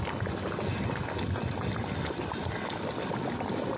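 Chicken biryani rice and water boiling hard in a large aluminium pot, a dense steady bubbling and popping, as a flat ladle stirs through it. The water has not yet cooked off, the stage just before the pot is sealed for dum.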